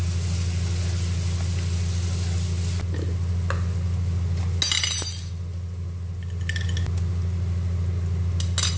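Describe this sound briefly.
Onions and ginger paste frying in oil in a pot, stirred with a wooden spatula: a light sizzle with occasional scrapes and knocks of the spatula against the pot.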